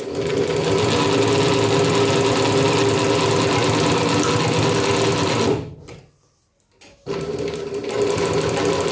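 Pfaff 1245 triple-feed (walking-foot) industrial sewing machine with a 750 W servo motor stitching through quilted padded fabric at a steady speed; it stops about five and a half seconds in and starts again a second and a half later.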